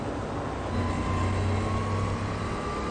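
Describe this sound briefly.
Helicopter sound in a film soundtrack.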